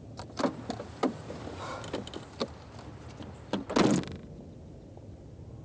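Car door heard from inside the car: a couple of sharp clicks and some rustling as the passenger gets out, then the door shut with a heavy thud about three and a half seconds in, the loudest sound.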